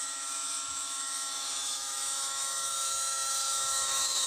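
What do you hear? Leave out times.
Align T-Rex 700 radio-controlled helicopter flying 3D aerobatics.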